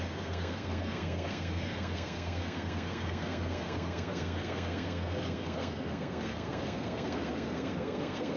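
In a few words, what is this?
freight train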